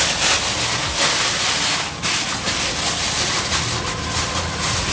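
Tissue paper rustling and crinkling as it is handled and pressed into a small cardboard jewellery box.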